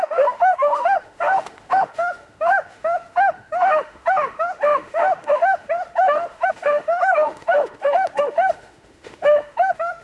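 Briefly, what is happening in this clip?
A pack of beagles baying on a rabbit's scent trail. A few scattered barks come first.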